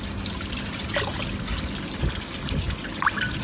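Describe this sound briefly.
Water in a basin sloshing, trickling and splashing as a hand scoops and lifts ranchu goldfish.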